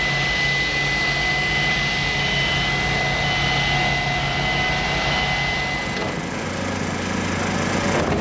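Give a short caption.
Heavy construction machinery running.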